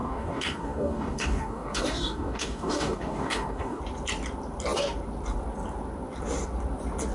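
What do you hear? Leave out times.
Close-up mouth sounds of a person eating jjajangmyeon noodles in black bean sauce.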